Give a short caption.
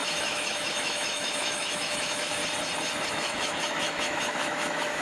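CNC facing machine's rotating facing head cutting the flange face of a cast iron fire hydrant body.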